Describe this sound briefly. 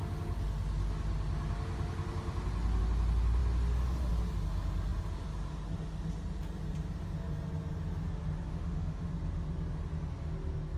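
Scania N230UD double-decker bus running along.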